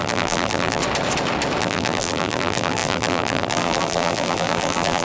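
Rapid, sustained gunfire: a long unbroken string of loud shots fired in quick succession, many a second.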